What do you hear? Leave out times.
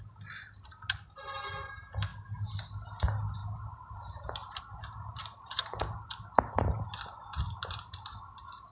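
Small metallic clicks and taps of brass fittings being handled: a nitrogen charging hose's adapter worked onto the charging valve and gauge on a hydraulic breaker's nitrogen chamber.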